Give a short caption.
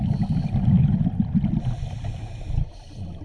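A scuba diver breathing through a regulator underwater.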